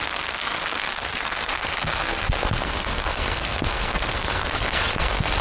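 Rain falling: a steady hiss with scattered sharp drop hits.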